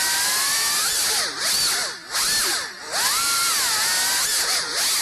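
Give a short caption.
FPV quadcopter's brushless motors and propellers whining loudly over a steady rush of air, the pitch rising and falling with the throttle.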